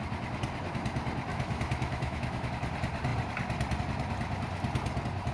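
A concrete mixer's small single-cylinder diesel engine running steadily, turning the drum, with a fast, even beat.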